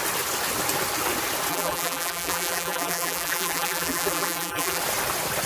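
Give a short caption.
Water flowing in a small irrigation ditch, a steady rushing that holds even throughout.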